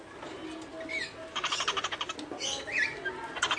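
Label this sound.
cockatiel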